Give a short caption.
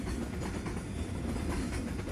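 Freight train's tarpaulin-covered wagons rolling past close by on the rails: a steady, loud rolling noise of wheels on track.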